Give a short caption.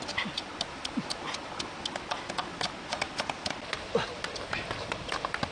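Wooden pestle pounding salak fruit in a coconut-shell bowl, along with a knife cutting fruit on the rock.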